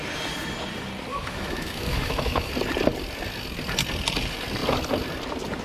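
Mountain bike riding down a dry dirt trail: the tyres rolling over the ground under a steady low rumble, and the bike rattling and knocking over bumps, loudest between about two and three seconds in.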